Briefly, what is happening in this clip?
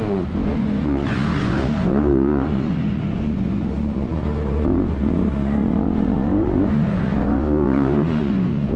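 Several dirt bike engines racing together, revving up and down so their pitches overlap, rise and fall.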